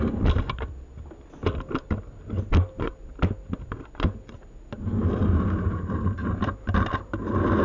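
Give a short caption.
Model-train handling noise picked up by the camera strapped to a OO gauge coach as it is pushed along the track by finger.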